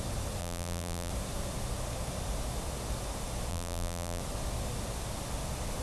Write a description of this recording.
3 minute recording of my back garden recorded on a Yamaha Pocketrak